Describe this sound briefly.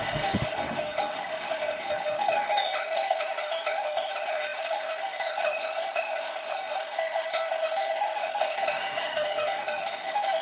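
Many bells worn by a moving flock of sheep and goats ringing and clanking together in a dense, continuous jangle.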